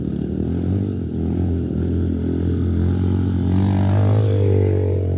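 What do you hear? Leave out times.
Several trail motorcycles (dirt bikes) riding past on a muddy track, their engines revving up and down in pitch.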